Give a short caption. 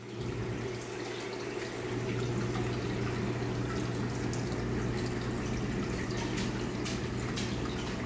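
Water splashing and trickling steadily from a reef aquarium's waterfall.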